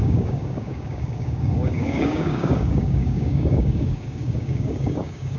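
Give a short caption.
Several cars' engines running and pulling away, with a low wind rumble on the microphone.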